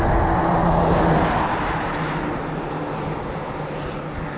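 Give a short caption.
A car passing on the road.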